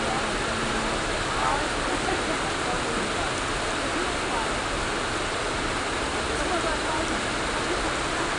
Utena, Lithuania, heavy rain
Hiding in a bus station from heavy rain...And, strangely, there's conversation in english...